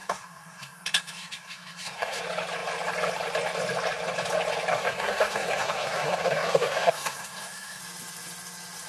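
Liquid running and splashing into a stainless conical fermenter for about five seconds, then stopping suddenly, over the steady low hum of the brewing pump.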